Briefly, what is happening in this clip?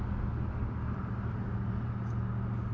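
Steady hum of an Old Town ePDL kayak's electric pedal-drive motor running, over a constant rush of water along the hull.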